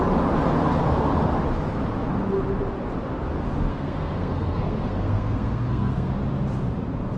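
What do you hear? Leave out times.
Town-centre street ambience: a steady wash of road traffic.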